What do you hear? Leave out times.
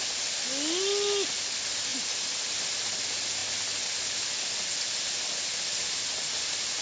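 Steady rain falling, an even hiss.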